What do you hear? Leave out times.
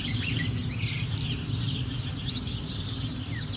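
Steady low hum of many worker honeybees foraging, with many short bird chirps scattered over it.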